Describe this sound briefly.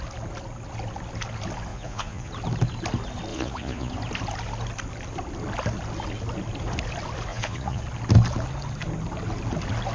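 Water lapping and trickling against a plastic kayak's hull as it moves along a calm creek, with many faint drips and ticks and a few dull knocks on the hull.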